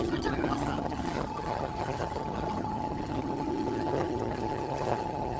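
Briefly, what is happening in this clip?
Wind on the microphone and water rushing past the hull of a small electric boat under way, with a steady hum of several held tones that come and go.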